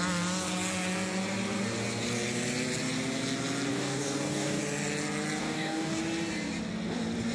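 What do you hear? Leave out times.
A stream of vintage sports racing cars with engines over 2.0 litres accelerating hard out of a corner one after another. Each engine's note rises through the revs and drops back at an upshift, the notes of several cars overlapping.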